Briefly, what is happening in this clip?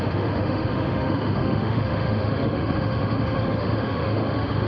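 Motorcycle engine running at low road speed.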